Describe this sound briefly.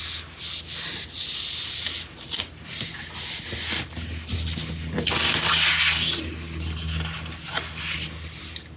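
Paper sticker being peeled from its backing and pressed and rubbed onto a paper planner page by hand: bursts of peeling, rubbing and paper rustling, with three sharp clicks.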